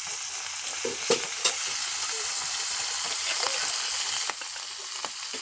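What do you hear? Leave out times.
Fish pieces frying in hot oil in an iron kadai.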